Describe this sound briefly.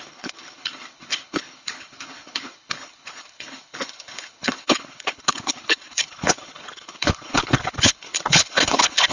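Sharp, irregular clicking and snapping. A few faint clicks come first.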